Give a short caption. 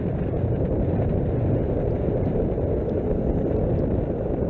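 Wind rushing over the microphone of a moving motorcycle, a loud, steady rumble of wind and road noise.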